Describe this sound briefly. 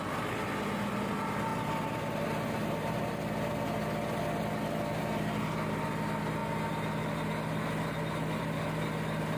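New Holland 480 diesel tractor engine running steadily under load, driving a wheat thresher through its PTO shaft, with the thresher's drum and belts whirring along.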